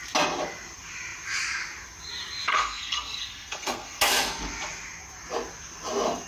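Metal cookware knocking and clattering on a two-burner gas stove as a pot is set on the second burner and the gas is lit and adjusted. There are a few sharp knocks, the loudest just past three and a half seconds in.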